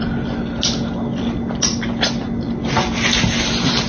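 Close-miked chewing with the mouth closed, with three sharp mouth clicks, the last two close together.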